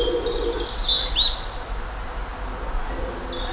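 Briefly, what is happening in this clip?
Wild birds calling around a lake: many short, high chirps from small birds.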